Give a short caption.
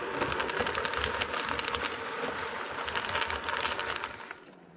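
OO gauge model trains running: a steady motor whirr with fast clicking and rattling of wheels on the track, growing louder as a train nears.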